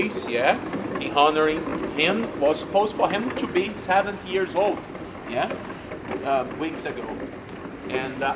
Prague, guided tour passing John Lennon Wall
John Lennon Wall in Malastrana, a colourful and well visited place. A guided tourist tour comes rolling by on android walk-without-moving devices and gets a short explanation while trying not to fall off the vehicles.
4 November 2010, 15:39